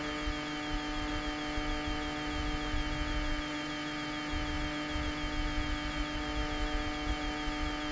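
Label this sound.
electrical hum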